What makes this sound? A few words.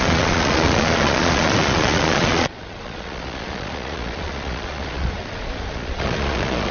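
waterfall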